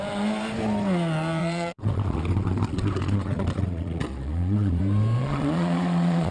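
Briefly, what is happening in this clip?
Rally car engines at full throttle, the pitch climbing and dropping again and again as the drivers shift gears.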